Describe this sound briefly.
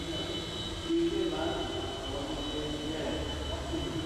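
Eachine E129 micro RC helicopter flying, its rotors and motors giving a steady high whine.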